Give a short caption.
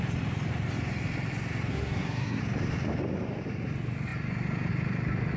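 Express passenger train running past close by: a steady loud rumble of the coaches rolling on the track, with a rushing noise over it.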